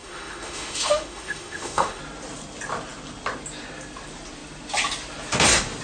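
Chopped carrot pieces being gathered by hand on a plastic chopping board, with light knocks and scrapes about once a second, then a sharp clunk near the end, the loudest sound.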